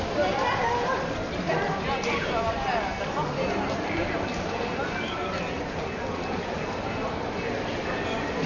Rue de la République, Saint-Denis, France - Outside Histoire dOr Jeweller
This recording is one of a series of recording, mapping the changing soundscape around St Denis (Recorded with the on-board microphones of a Tascam DR-40).